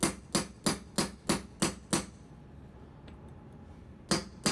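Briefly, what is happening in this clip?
A hammer striking a steel mason's chisel held on a concrete paver, scoring a line to crack the stone.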